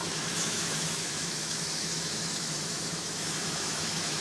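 Marinated chicken pieces sizzling in hot oil on a grill pan, the sizzle growing louder about half a second in as another piece is laid down.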